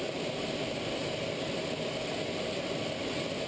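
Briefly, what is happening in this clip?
Aero L-39 Albatros jet's turbofan engine and rushing air heard from inside the cockpit in flight: a loud, steady roar with a constant droning hum.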